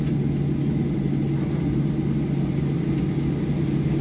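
Steady low drone inside the cabin of a Boeing 737-700 on the ground, its CFM56-7B turbofan engines idling, with a steady low hum running through it.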